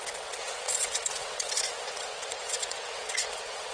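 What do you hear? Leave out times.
Scattered light clicks and clatter of hand work on an engine, small metal and plastic parts and connectors being handled, over a steady faint hiss.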